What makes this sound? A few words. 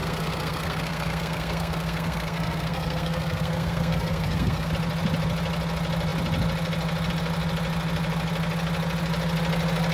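truck engine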